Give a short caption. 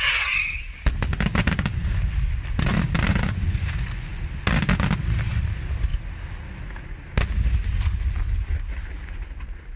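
Daytime aerial fireworks shells bursting in quick succession: many sharp bangs, one after another, over a continuous low rumble.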